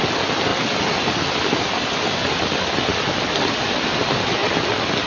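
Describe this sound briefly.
Steady hiss of heavy rain falling on a flooded street.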